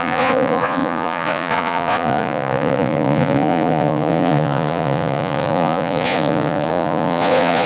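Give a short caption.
Rallycross cars racing round a circuit: several engines revving at once, their pitch rising and falling through gear changes.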